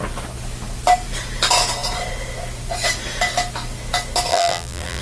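A metal spoon tapping and scraping inside a small open tin can to knock out canned mushrooms: a string of sharp metallic clinks, each with a brief ring, the loudest near the end.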